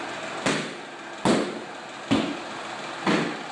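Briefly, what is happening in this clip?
Gloved punches and kicks smacking against leather focus mitts and a belly pad in Muay Thai pad work.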